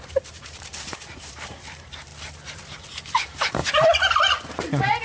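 A domestic turkey calling: a loud, choppy, rattling call about three and a half seconds in, after a few faint soft sounds.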